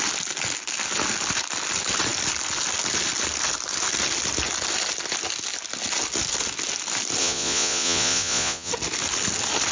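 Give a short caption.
Clear plastic packaging crinkling and rustling as a diamond-painting kit's contents, small zip bags of drills and a paper legend, are pulled out and handled.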